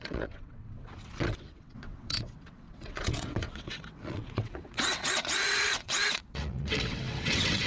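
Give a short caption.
Cordless drill with a 12 mm twist bit boring through the metal of a car's front underbody, enlarging bolt holes.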